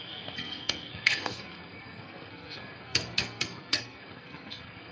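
Metal spoon stirring milk in a stainless steel pot, clinking against the pot in a few sharp knocks, most of them close together between about three and four seconds in.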